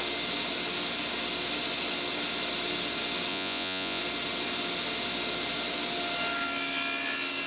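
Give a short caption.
Table saw running steadily while pieces of half-inch construction-grade plywood are pushed over its blade on end against the fence.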